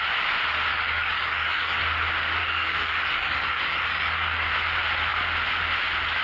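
Steady background hiss with a low, wavering rumble underneath; no distinct event stands out.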